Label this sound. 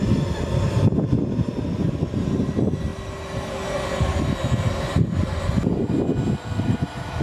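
RC boat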